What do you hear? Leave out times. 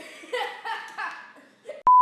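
Television colour-bars test tone.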